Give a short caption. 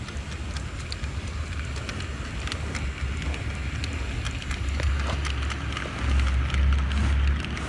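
Brass HO-scale model of a D&RGW K-37 steam locomotive running on its track: wheels and valve gear rattling, with many small clicks along the rails.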